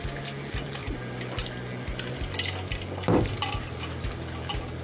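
Small clicks and rustles of food being handled on a sheet of aluminium foil at a table, with one sharp knock about three seconds in.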